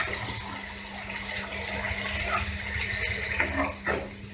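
Fried onion-tomato masala sizzling and bubbling in a hot kadhai just after a little water has gone in, with a steady hiss and a steel spoon stirring, giving a few short scrapes and taps against the pan near the start and again near the end.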